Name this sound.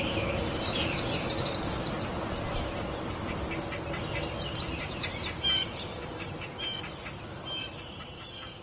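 bird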